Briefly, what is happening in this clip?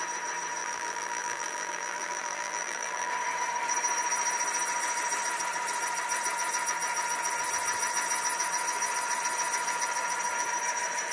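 Milling machine spindle running a Wohlhaupter UPA4 boring and facing head at speed, a steady mechanical whine with a constant clear tone.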